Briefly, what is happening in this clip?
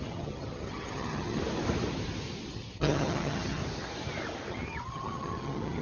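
Sea waves washing onto a beach.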